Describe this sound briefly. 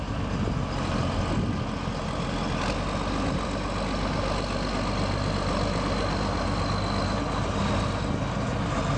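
International Harvester 3588 2+2 tractor's turbocharged six-cylinder diesel running steadily under way as the tractor turns and drives off.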